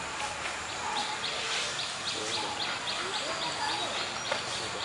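A bird repeating a short, sharp high chirp about four times a second, starting about a second in, over faint distant voices.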